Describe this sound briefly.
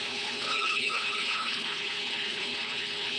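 Large band saw mill running steadily and ripping a plank of fibrous terap wood, a dense sawing noise over a steady motor hum.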